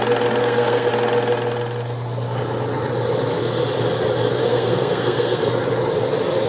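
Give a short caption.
Milling machine motor and spindle running with an end mill cutting into a steel block.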